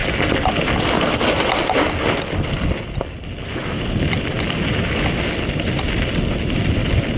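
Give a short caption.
Mountain bike rolling fast downhill over a rocky dirt trail: tyres crunching over gravel, with sharp knocks and rattles from the bike over bumps, and wind rushing over the helmet-mounted camera's microphone.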